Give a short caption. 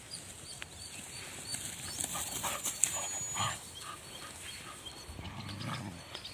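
Dogs growling and grunting off and on as they play-fight.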